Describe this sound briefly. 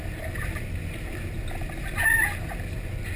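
Underwater ambience of a swimming pool.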